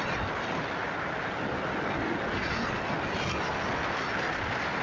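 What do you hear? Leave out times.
Steady rush of wind and road noise recorded from a moving vehicle travelling along a road.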